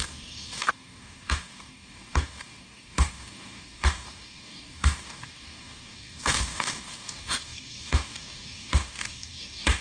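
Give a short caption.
Axe blows splitting an upright log of firewood.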